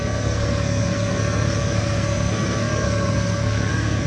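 2000 Toyota 4Runner engine idling: a steady low hum with a constant higher tone above it.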